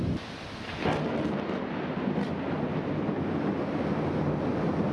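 Thunderstorm: a sharp clap of thunder about a second in, followed by a long rumble over steady rain.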